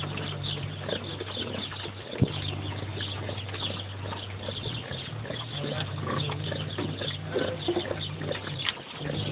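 Pigs and piglets rooting and feeding, with many short, high squeaks and small rooting noises over a steady low hum; one sharp click about two seconds in.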